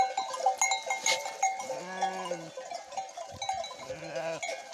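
Sheep bells on a flock clanking and jingling irregularly, busiest in the first two seconds. Sheep bleat twice, once about two seconds in and again about four seconds in.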